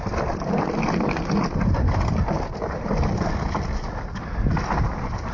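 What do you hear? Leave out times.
Mountain bike descending a dry, leaf-strewn dirt trail: tyres rolling over leaves and dirt.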